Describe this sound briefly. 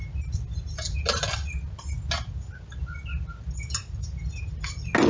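Metal hand tools clinking against steel: faint clicks as pliers work a hot steel strip.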